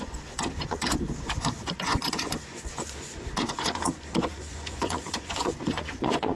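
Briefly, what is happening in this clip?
Bolts being undone on farm machinery.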